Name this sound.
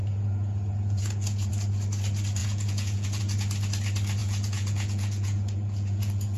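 terminal block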